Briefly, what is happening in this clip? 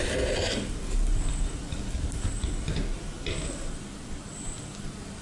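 Chef's knife cutting through a toasted bread-and-omelette sandwich on a wooden cutting board.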